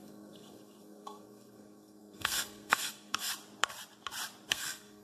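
White radish (daikon) rubbed down a coarse stainless-steel grater, shredding it into thick strips: a quiet stretch, then a run of about six scraping strokes, roughly two a second, starting a little past halfway in.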